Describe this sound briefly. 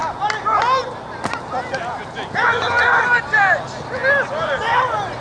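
Rugby players shouting short calls to one another across the field during play, several voices overlapping in quick, wordless bursts.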